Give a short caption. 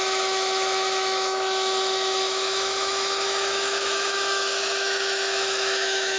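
An electric power tool's motor running steadily with a constant high-pitched whine.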